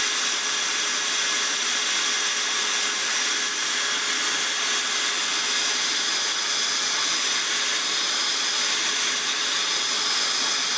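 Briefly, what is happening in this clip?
Small electric motor running at a steady speed, a constant whine over a hiss, spinning a cork fishing float on a chopstick while sandpaper is held against the cork.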